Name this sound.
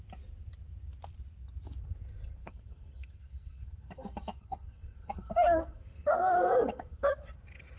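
chicken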